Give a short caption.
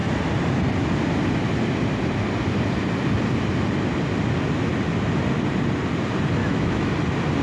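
Ocean surf breaking on a rocky shore.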